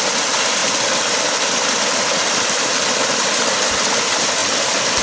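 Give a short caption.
Water rushing steadily down a small cascade in a stream.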